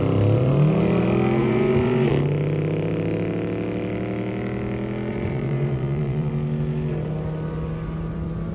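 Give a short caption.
Car engines pulling hard in a roll race, heard from inside a car: the revs climb steeply and drop at each gear change.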